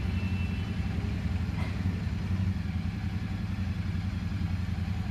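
Royal Enfield Super Meteor 650's parallel-twin engine idling steadily, with an even, unchanging beat.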